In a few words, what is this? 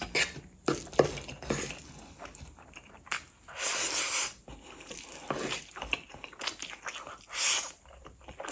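eating noodles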